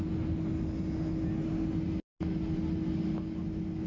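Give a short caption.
Steady jet airliner cabin noise in flight: engine and air rumble with a constant hum heard through the cabin.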